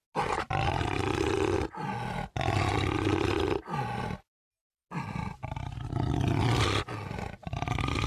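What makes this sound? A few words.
jaguar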